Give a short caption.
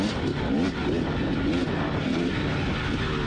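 Dirt bike engine revving up and down constantly as the throttle is worked over rough off-road terrain, with occasional sharp knocks.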